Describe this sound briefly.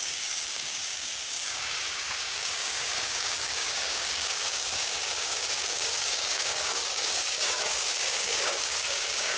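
Lamb liver, heart and lungs with potatoes and onions frying on a hot saj, a domed iron griddle over wood embers, with a steady sizzle and the clicks and scrapes of two wooden spatulas stirring.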